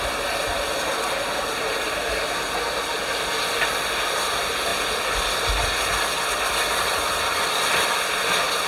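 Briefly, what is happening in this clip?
Rebuilt Bulleid Pacific steam locomotive standing with its train, giving off a steady hiss of steam. In the later part a faint regular pulsing runs under the hiss.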